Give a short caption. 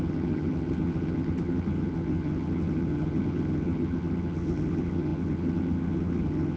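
Steady cabin noise inside a Boeing 737-900ER on the ground after landing: the CFM56-7B engines at idle and the cabin air system, a constant low rumble with a steady hum.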